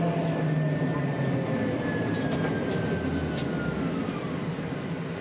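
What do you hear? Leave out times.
Tatra T3S tram heard from the cab, its traction motors running with a whine that falls in pitch as the tram slows.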